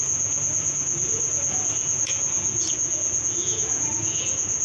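A cricket chirping continuously, a steady high-pitched pulsing trill. About two seconds in, a single sharp click as the serving spoon touches the bowl.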